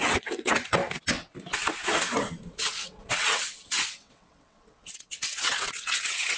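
A cardboard box being opened and a bubble-wrapped plastic bottle pulled out and unwrapped: plastic wrap crinkling and rustling with sharp crackles, pausing briefly about two-thirds through before more rustling.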